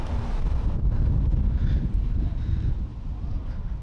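Wind buffeting the camera's microphone: a loud, uneven low rumble.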